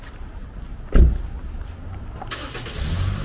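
A car approaching along the street: tyre hiss and engine hum build up over the last second or so. About halfway through there is one short, loud thump.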